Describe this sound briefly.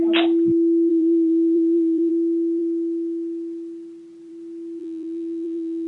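A single steady pure tone, like a sustained tuning-fork note, held throughout.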